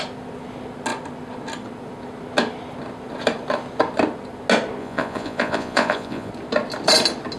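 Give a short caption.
Light, irregular clicks and taps of a hand screwdriver driving small screws through a plastic MountaRay bracket into an aluminium rail, with knocks from handling the bracket and rails.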